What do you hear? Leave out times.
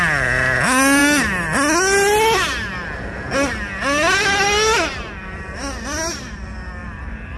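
The small two-stroke nitro engine of a Traxxas Revo 3.3 RC monster truck, fitted with an OS Max carburetor, revving hard again and again.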